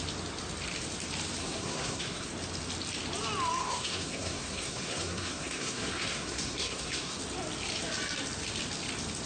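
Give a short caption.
Thin stream of water from a spout in a rock wall splashing into a shallow pool, a steady patter of small splashes.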